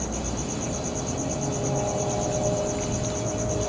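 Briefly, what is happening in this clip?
Cricket chirping in a steady, rapid high-pitched trill, over a faint low background rumble.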